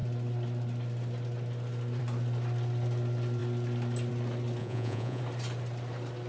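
Electric garage door opener motor running with a steady low hum as the overhead door rises, with a few faint ticks.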